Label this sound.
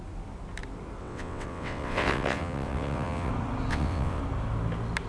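electric motor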